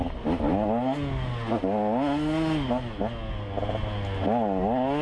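Dirt bike engine under load on a trail, its revs rising and falling several times with the throttle.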